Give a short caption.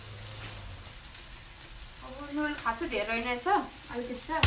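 Food frying in a pan on the stove, stirred and scraped with a wooden spatula. A few light knocks come first.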